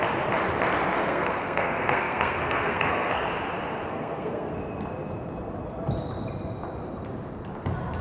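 Table tennis balls clicking irregularly on tables and bats from several matches around a large sports hall, over a steady murmur of voices that fades through the second half.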